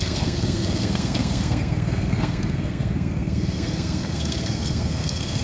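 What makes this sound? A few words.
concrete rake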